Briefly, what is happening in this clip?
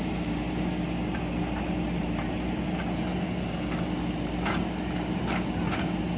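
JCB 3DX backhoe loader's diesel engine running steadily under working load.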